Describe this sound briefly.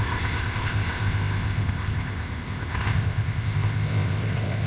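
Honda Dax 70cc's small four-stroke single-cylinder engine pulling the bike along.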